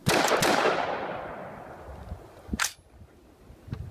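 LWRC M6A2 gas-piston rifle firing two shots in quick succession about a quarter second in, echoing away over a couple of seconds, then one shorter sharp crack near three seconds. The shooters say the rifle went all by itself and is hiccuping, and they take the trouble for a gas issue.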